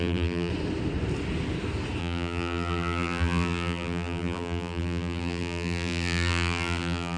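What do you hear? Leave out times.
Motor vehicle travelling on a road: steady engine and road noise that swells a little a few times.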